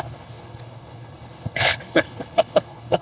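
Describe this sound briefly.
A woman's stifled laughter behind her hand.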